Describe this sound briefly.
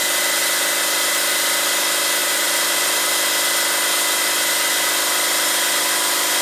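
Benchtop injection molding machine running during an injection shot, pushing molten plastic into a faceplate mold: a steady mechanical hum with a steady high whine.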